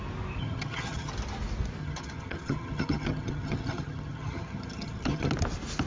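Light plastic clicks and taps of a solar motion light fixture being pushed and slid onto its plastic sliding wall mount, with a louder run of clicks about five seconds in.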